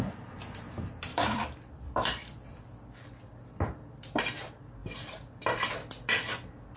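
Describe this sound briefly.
Wooden spatula scraping and knocking against a wok as cooked noodles are pushed out of it into a plastic tub: an irregular series of short scrapes and clacks.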